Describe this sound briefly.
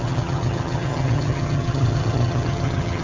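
Steady machine hum, as of a motor running, with many even tones that hold the whole time; a few faint short voice-like glides sit over it.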